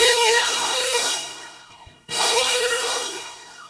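A handheld wood router running in two short, faint bursts. Each burst is a high steady whine that drops in pitch as the motor winds down after it is switched off, and the second burst rises in pitch as the motor spins up.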